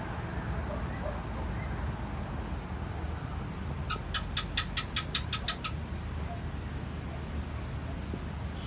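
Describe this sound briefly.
Steady, high-pitched insect drone, typical of crickets at dusk, over a low background rumble.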